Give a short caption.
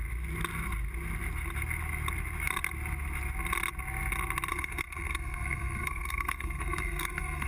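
ATV engine running steadily as the quad drives along a rutted dirt trail, with frequent knocks and rattles as it goes over bumps.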